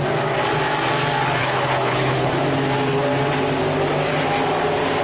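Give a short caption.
A field of 305 winged sprint cars' V8 engines running on a dirt oval.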